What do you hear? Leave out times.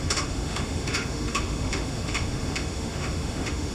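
Sharp metallic clicks from a hand tool being worked with a long bar at the front of a truck cab.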